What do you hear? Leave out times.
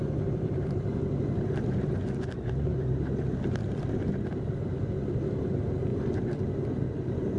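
Car being driven along a road: a steady low engine and tyre drone, with a few brief clicks now and then.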